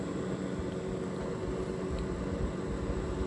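Steady low background rumble with a faint constant hum, like a running motor.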